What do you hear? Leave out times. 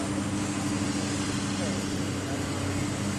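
Diesel engines of a high-reach demolition excavator working on a brick building run steadily.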